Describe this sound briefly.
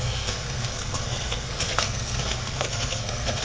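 Young Bullmastiff puppies scrambling and nosing about on carpet: scattered small clicks and scuffs, irregular and soft, over a steady low hum.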